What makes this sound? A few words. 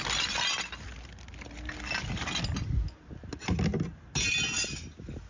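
breaking glass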